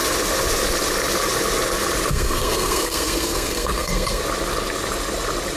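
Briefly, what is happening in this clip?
Boiling water poured into a hot pot of butter-toasted rice and chickpeas, setting off a steady sizzle and bubble that slowly dies down.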